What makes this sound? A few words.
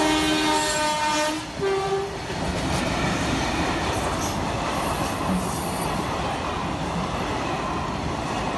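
passenger train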